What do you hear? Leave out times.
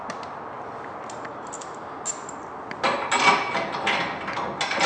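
Small metal clicks and scraping from a nut, bolt and washer being handled and threaded by hand onto a steel footrest bracket.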